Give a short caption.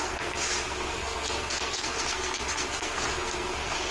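Small irregular clicks and taps of hands handling clamps on a freshly glued small wooden piece, over a steady low hum.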